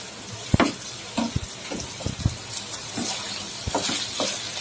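Spatula stirring and scraping cooked potato cubes in a nonstick frying pan, with scattered knocks against the pan over a faint sizzle.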